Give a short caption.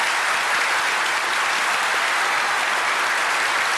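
An audience applauding: dense, steady clapping that holds an even level throughout.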